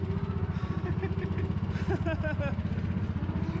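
Go-kart engine idling steadily as a low, fast-pulsing rumble while the kart sits stopped.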